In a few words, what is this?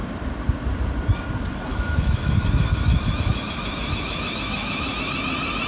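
electric train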